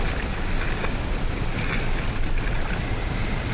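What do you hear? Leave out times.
Lake water sloshing and splashing around a kayak as it is paddled.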